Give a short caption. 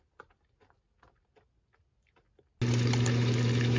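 Close crunching and chewing of a crunchy snack, with the plastic snack bag crinkling now and then.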